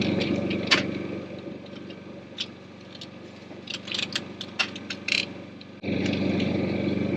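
A steady motor hum fades out about two seconds in and comes back abruptly near the end. In the quieter middle stretch there are a few sharp clicks and knocks of wood or tools being handled.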